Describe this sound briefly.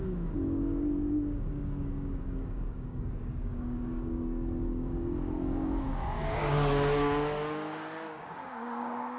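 Porsche 718 Cayman GTS 4.0's naturally aspirated 4.0-litre flat-six.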